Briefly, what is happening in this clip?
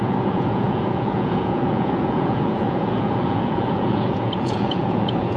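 Steady road and engine noise inside a car cabin at highway speed.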